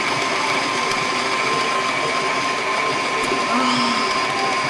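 KitchenAid Artisan stand mixer running steadily with a constant whine, its beater churning thick cookie dough in the steel bowl.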